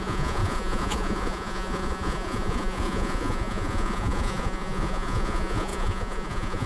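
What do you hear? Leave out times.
Steady wind buffeting on the microphone and road noise from a motorcycle riding at speed, with a faint steady tone running underneath.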